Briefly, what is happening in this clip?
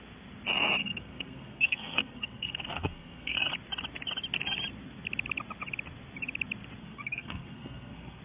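Barn owls twittering.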